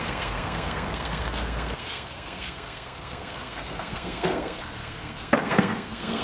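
Open-air market background: a steady low rumble, then quieter mixed noise with a few light knocks and clatter from work at a food stall.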